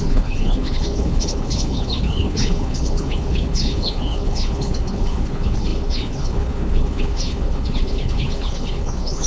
Birds are singing in the street. There is a construction site not far from the place, and the sound signals made by trucks can be heard.